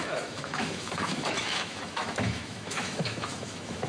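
A corded desk telephone being picked up and handled, giving a series of irregular light clicks and knocks, one a duller thud about halfway through.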